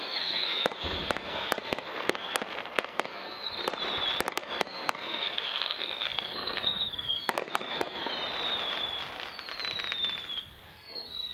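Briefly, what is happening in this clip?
Many fireworks going off at once across the neighbourhood: a continuous crackle of pops and sharp bangs.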